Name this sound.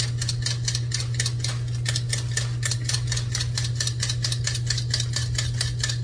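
potato peeler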